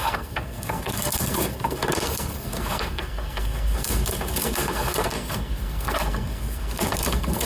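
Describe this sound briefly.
Peeled wicker rods being woven around the upright ribs of a basket wall: irregular clicking, scratching and rustling as the willow rods are pushed through and rub against each other.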